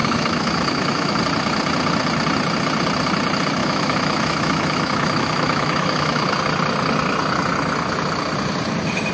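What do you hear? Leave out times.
City bus diesel engine idling steadily.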